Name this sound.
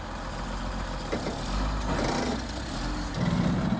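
dump truck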